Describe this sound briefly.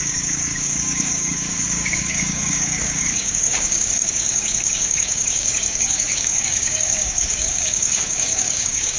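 A steady, high-pitched insect chorus.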